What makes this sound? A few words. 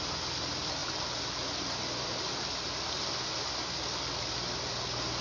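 waterfall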